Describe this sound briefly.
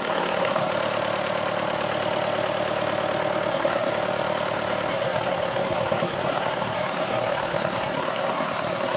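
Boat engine idling steadily at an even pitch.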